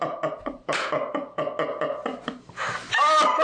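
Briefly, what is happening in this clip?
A woman and a man laughing hard together: choppy, rapid bursts of laughter.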